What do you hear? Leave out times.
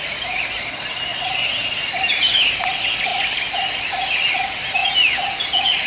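Birds chirping and calling, many short overlapping notes throughout.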